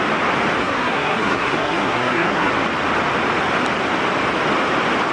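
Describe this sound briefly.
Heavy rain on the shop's metal roof: a loud, steady hiss with no breaks.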